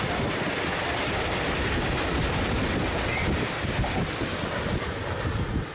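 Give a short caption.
A train passing close by: a loud, steady rush of wheels and wagons with clickety-clack over the rail joints.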